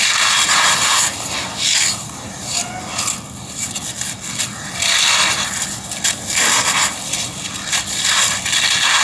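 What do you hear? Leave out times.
Hands crushing a lump of packed dry sand and raking fingers through loose dry sand on a floor, making gritty crunching and scraping strokes.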